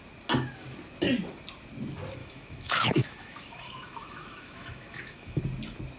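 Short sniffs and mouth noises from people eating, four in all, the loudest about three seconds in.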